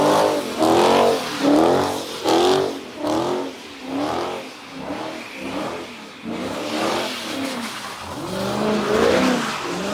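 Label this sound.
car engine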